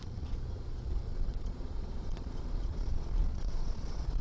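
Car engine and road noise heard from inside the moving car: a low, steady rumble that grows louder over the first few seconds as the car picks up speed.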